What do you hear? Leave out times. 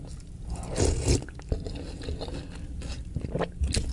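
Close-miked eating sounds: chewing of chewy tapioca-starch meatballs (bakso aci), with a wooden spoon scraping and stirring through the broth in the bowl. There are many irregular wet clicks and crunches.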